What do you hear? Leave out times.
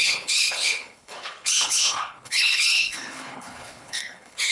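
Pet parrots screeching.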